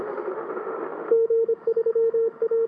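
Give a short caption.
Morse code received on a President Lincoln II 10-metre transceiver, heard through its speaker: band hiss with a faint tone.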